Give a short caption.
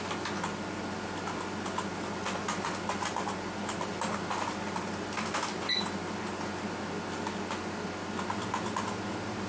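Typing on a computer keyboard: irregular bursts of keystrokes separated by short pauses.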